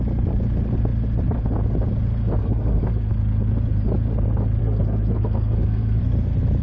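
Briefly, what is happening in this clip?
Motorcycle engine running steadily under way, with wind buffeting the microphone.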